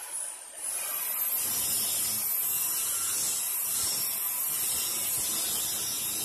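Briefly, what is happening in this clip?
Handheld electric angle grinder running against a welded steel window grill, grinding off the edges.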